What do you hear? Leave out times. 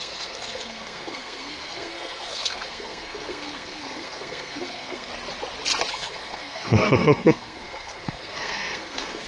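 Shallow, stony river flowing steadily: a continuous rush of running water.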